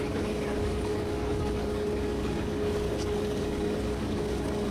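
Diesel cog railway railcar climbing, heard from inside the carriage: steady running noise from the engine and drive, with a constant whine over a low rumble.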